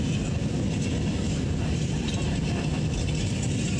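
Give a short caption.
Steady rumble of a moving road vehicle, its engine and road noise heard from on board, loud and unbroken.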